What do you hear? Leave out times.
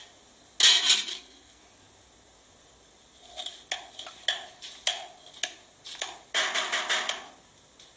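Kitchen utensils knocking and clattering in short, irregular bursts with quiet gaps between, a wooden mortar and a metal plate being handled.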